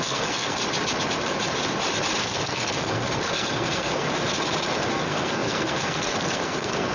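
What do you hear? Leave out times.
Water brush bristles rubbing and scratching on sketchbook paper in short, quick strokes.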